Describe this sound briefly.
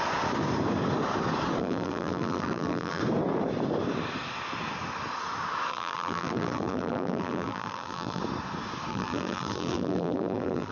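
Jet engines of a twin-engine widebody airliner at takeoff thrust during the takeoff roll and climb-out: a steady, noisy roar that swells and dips in loudness.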